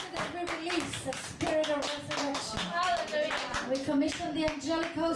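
Hands clapping in quick succession, with voices raised over the clapping.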